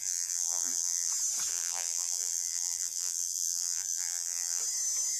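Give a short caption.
Steady, high-pitched chorus of forest insects.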